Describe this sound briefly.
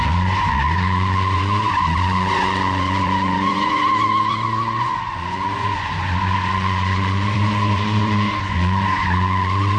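A sedan drifting on tarmac: a steady tyre squeal over the engine revving up and down.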